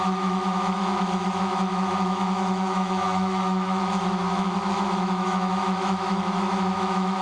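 DJI Phantom quadcopter's four propellers and brushless motors running steadily, heard from a camera mounted on the drone itself: a loud, even hum with a strong low tone and many overtones above it.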